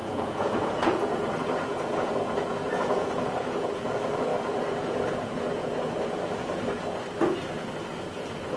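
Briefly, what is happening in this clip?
ASEA high-rise traction elevator car travelling upward, with a steady hum and rumble of the ride heard inside the car.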